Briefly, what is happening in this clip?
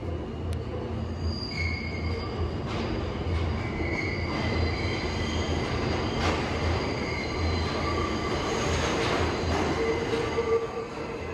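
New York City subway train moving through a station: a steady rumble with high wheel squeals coming and going.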